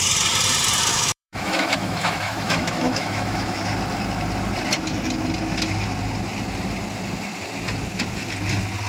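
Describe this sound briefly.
Diesel engine of a JCB 3DX backhoe loader running as it works in a quarry, with a steady hiss over the engine sound.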